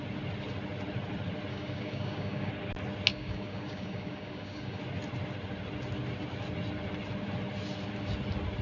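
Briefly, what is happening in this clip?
A steady low mechanical hum throughout.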